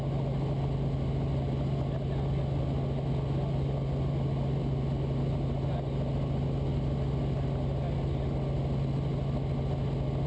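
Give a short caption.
Robinson R44 Raven II helicopter in steady cruise flight, heard from inside the cabin: a loud, even drone of engine and rotors with a strong low hum, unchanging throughout.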